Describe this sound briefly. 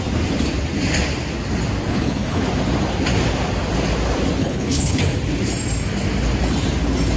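Freight train rolling past close by.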